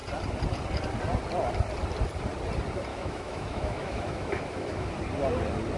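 Outdoor street background: an uneven low rumble with faint, distant voices of people talking.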